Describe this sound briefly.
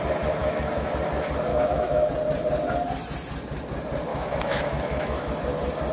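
John Deere 720 two-cylinder diesel engine running with a steady, even beat.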